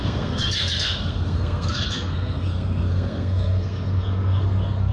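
Short bird calls, one burst about a second in and another about two seconds in, over a low steady hum.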